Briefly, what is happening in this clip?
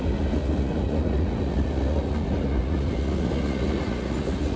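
Freight cars of a CN mixed freight train rolling steadily past close by, a continuous heavy rumble with the clatter of wheels over the rails.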